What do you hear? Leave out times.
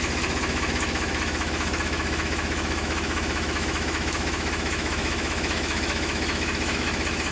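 An engine idling steadily.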